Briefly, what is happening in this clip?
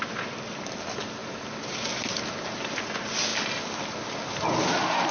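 Leaves and twigs rustling and crackling as an African elephant moves through dense bush and browses on the branches, with scattered sharp snaps.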